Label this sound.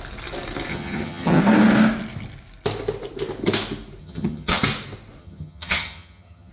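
pouring water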